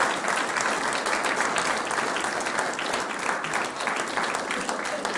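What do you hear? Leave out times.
Audience applauding.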